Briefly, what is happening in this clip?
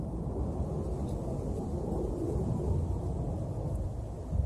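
Wind buffeting the camera's microphone: a continuous low rumble that swells in gusts.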